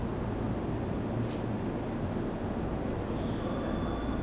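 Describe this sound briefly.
Steady low hum and rumble of Hanshin Railway trains standing at a station platform.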